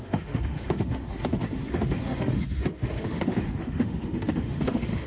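Alpine slide sled running fast down the track: a steady low rumble with many quick clattering knocks, and wind buffeting the microphone.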